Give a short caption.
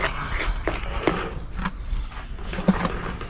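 Wet concrete mix being scooped by hand from a plastic bucket and worked with a small trowel, making irregular scraping, scooping and clicking noises as a concrete patch is packed in.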